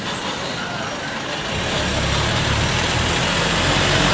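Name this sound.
truck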